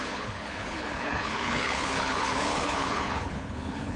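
Off-road vehicles running in a drag heat: engine and tyre noise swells over about two seconds and then fades, as of vehicles passing.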